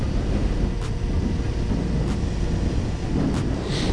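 Suzuki GSX-R1000 inline-four sport bike being ridden at a steady cruise: a continuous low engine and road rumble mixed with wind buffeting the microphone.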